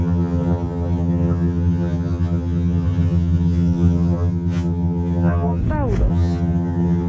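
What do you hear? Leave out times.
Strong wind buffeting the camera's microphone, a loud, steady low rumble.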